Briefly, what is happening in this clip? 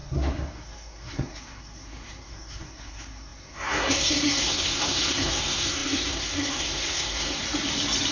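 A few knocks.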